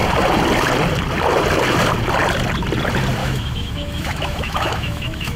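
Shallow muddy floodwater sloshing and swishing as a person wades through it, in a few surges over the first couple of seconds, then quieter.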